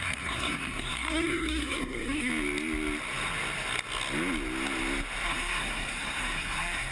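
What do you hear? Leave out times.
Dirt bike engine heard from on board while racing, its pitch rising and falling over and over as the throttle is worked through the jumps and turns, under a steady rush of wind on the microphone.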